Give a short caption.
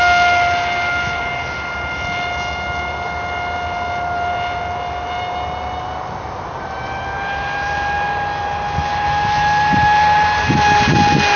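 Dynam Hawksky RC plane's electric motor and propeller giving a steady whine as it flies past.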